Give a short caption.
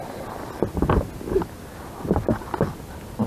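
An inflatable PVC boat being rowed: irregular short splashes of oars in the water, with knocks and creaks from the oars and hull.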